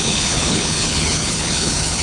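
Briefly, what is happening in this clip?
Rotary pen tattoo machine running with a steady buzz.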